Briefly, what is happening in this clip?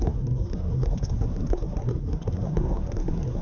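Steady wind rush buffeting the microphone while riding a bicycle along a trail, a loud low rumble with no break.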